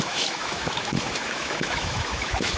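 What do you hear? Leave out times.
Shallow creek water running over rocks, a faint steady rush. Scattered sharp clicks and knocks.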